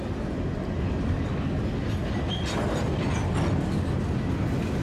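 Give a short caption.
Freight train of covered grain hopper cars rolling past close by: a steady rumble with the clatter of steel wheels over the rails.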